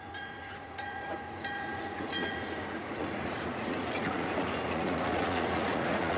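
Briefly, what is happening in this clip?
Algoma Central passenger train rolling past close by.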